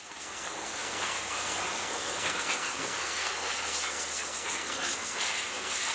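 High-pressure washer jet spraying water onto a scooter: a steady hiss of spray with a low steady hum from the washer's pump motor underneath.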